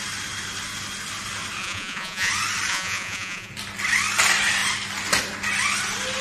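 Toy 1:18-scale 4x4 RC rock crawler whirring as it drives across a tiled floor: its small electric motor and gearbox whine rises in pitch three times as the throttle is opened. There is a single sharp knock a little after the middle.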